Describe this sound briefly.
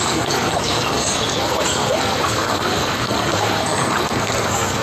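Shallow river flowing steadily over a stony bed, a constant babble of water.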